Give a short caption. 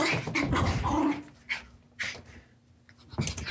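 Yorkshire terrier scrabbling, rubbing and rolling itself dry on a rug and couch, in three rough bursts of rustling and sharp paw scratches with short pauses between them.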